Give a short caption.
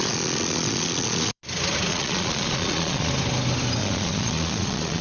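Motorcycle and scooter engines running as they pass, over a steady background of road traffic.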